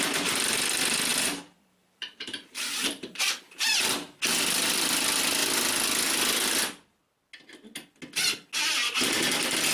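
DeWalt cordless impact driver hammering large hex-head bolts into the wall. There are three long runs of rapid impacts, with short trigger bursts between them.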